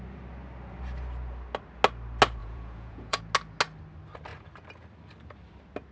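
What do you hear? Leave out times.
Hammer tapping on a Mercedes-Benz blower motor to seat a part during reassembly.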